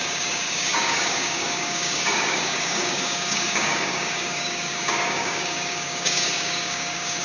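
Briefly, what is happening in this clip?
Vacuum furnace door being shut and clamped by hand: irregular metal knocks and clanks, over a steady machine hum with a constant tone.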